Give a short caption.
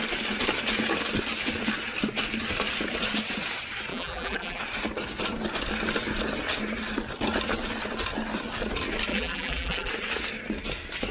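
Mountain bike rolling along a leaf-covered dirt trail: tyres crunching through dry leaves, with frequent clicks and rattles from the bike over bumps and the mechanical buzz of its Industry Nine freewheel hub.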